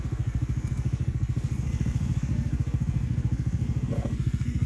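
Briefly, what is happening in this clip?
Motorcycle engine running under way on a rough gravel road, heard from the rider's seat. Its pitch rises a few times as the bike picks up speed.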